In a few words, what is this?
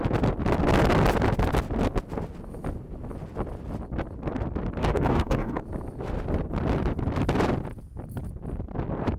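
wind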